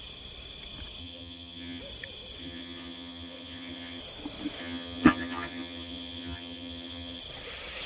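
Crickets chirping steadily in the night. About four and a half seconds in there is a single sharp knock, just after a couple of fainter taps.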